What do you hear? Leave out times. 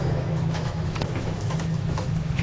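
Steady low hum inside an Otis gearless traction elevator cab as it reaches the ground floor, with a few faint clicks.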